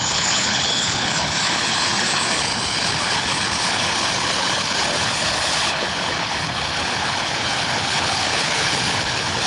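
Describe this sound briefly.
Helicopter turbine engine spooling up: a high whine that climbs slowly and steadily in pitch over a constant rushing roar.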